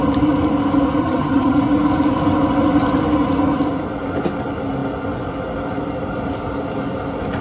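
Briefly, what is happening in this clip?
Fish fillets deep-frying in the baskets of an outdoor propane fryer: hot oil bubbling and sizzling with a steady hum.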